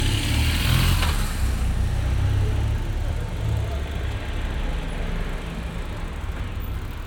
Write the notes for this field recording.
Chapter XCV of Ascolto il tuo cuore, città. I listen to your heart, city, Tuesday, June 2nd 2020. Cycling on the embankment of the Po, at the Murazzi and back walking due to a break in the bike, eighty-four days after (but day thirty of Phase II and day seventeen of Phase IIB and day eleven of Phase IIC) of emergency disposition due to the epidemic of COVID19. Start at 6:07 p.m. end at 6:59 p.m. duration of recording 52’00”, The entire path is associated with a synchronized GPS track recorded in the (kmz, kml, gpx) files downloadable here: